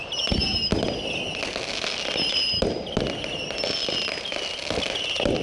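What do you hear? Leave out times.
Aerial fireworks going off in quick succession: a continuous run of bangs and crackling pops, with many short high whistles mixed in.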